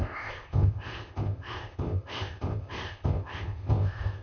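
Boxing gloves landing on a free-standing punching bag in quick jab-cross combinations, about three thuds a second, often in close pairs.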